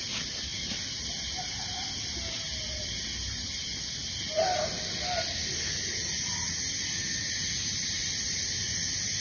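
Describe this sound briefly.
Outdoor daytime ambience.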